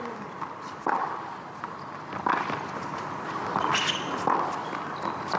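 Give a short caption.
Tennis rally on a hard court.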